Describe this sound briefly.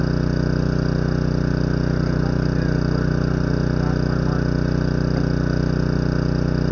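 An engine idling steadily at one unchanging pitch.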